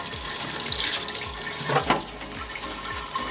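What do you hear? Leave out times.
Parts-washer solvent streaming from a flow-through brush hose over a motorcycle shock's shaft and seal head and splashing into the washer tub, rinsing grit off before the shock is taken apart. A couple of short knocks come through over the running fluid.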